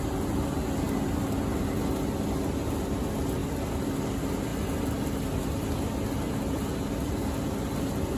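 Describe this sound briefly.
Case IH 8230 combine running steadily.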